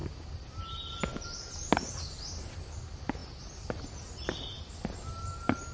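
A hiker's footsteps on a stone-stepped forest trail, a sharp step roughly every second. A bird calls twice, each time a short high note and then a level whistle.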